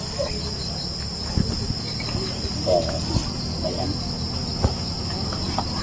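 Steady, high-pitched chirring of insects, with a few faint knocks and shuffles.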